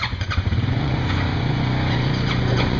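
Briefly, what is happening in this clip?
Several ATV engines running together, mostly idling, with throttle blips that rise and fall in pitch now and then.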